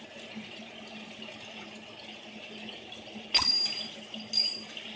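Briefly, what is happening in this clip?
Induction hardening machine working a small steel shaft.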